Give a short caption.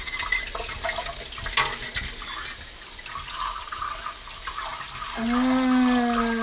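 Kitchen faucet running into a stainless steel sink as a pot and utensils are washed by hand.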